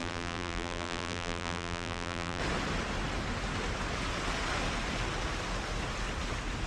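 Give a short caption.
Ocean surf washing over shoreline rocks, a steady rushing wash, with wind buffeting the microphone.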